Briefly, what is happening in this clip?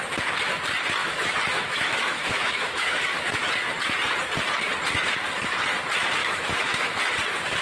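Underpick power loom with a jacquard harness weaving, a fast steady clatter of shuttle picks and sley beat-up strokes that keeps on without a break.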